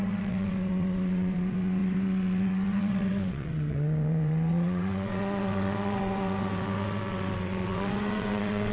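Snowmobile engine running under way, heard close up from the machine itself. Its pitch drops and climbs back at the start and again about three seconds in as the throttle eases off and comes back on, and holds steady in between.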